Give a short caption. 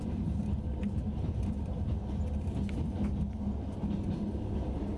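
Passenger train in motion, heard from inside a carriage: a steady rumble of wheels on rails, with faint clicks now and then.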